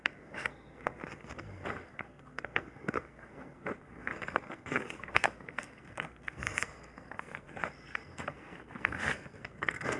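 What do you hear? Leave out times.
A sheet of paper being handled and crinkled, with irregular rustles, scrapes and sharp clicks.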